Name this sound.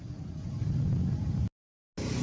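rumble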